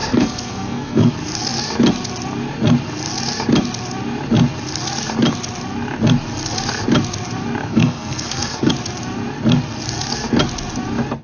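A HOWO dust suppression truck's fog cannon running, its fan and water spray over the truck's engine. A regular thump comes a little under once a second, and a hiss swells and fades. The sound cuts off suddenly near the end.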